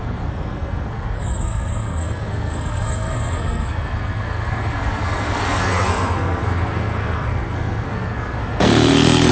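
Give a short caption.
Street traffic: cars passing over a steady road noise.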